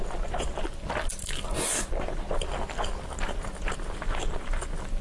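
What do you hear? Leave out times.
Close-up eating sounds of spicy instant ramen noodles: wet slurping and chewing.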